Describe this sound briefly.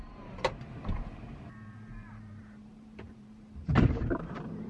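Doors and tailgate of a parked car being shut, heard from inside the empty cabin.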